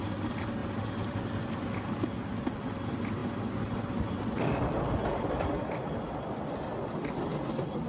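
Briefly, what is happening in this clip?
Bamboo train riding along the rails: its small petrol engine runs steadily under a rush of wind noise, with occasional sharp clacks from the wheels on the track.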